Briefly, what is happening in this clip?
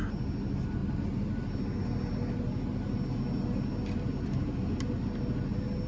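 Steady low rumble of a heavy truck engine running in the street.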